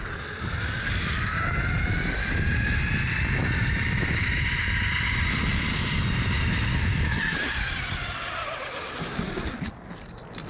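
Zipline trolley pulleys running along a steel cable, a whine that climbs in pitch as the ride picks up speed and falls as it slows, under heavy wind rumble on the microphone. It dies away with a few clicks about nine and a half seconds in, as the rider reaches the platform.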